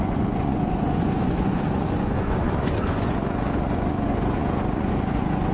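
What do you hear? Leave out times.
Go-kart engine running hard on track. Its pitch repeatedly drops and climbs as the kart slows and accelerates.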